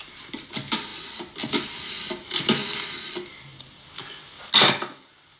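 Desk telephone receiver put down with clicking and rattling, then a sharp knock just under five seconds in and a fainter click about a second later.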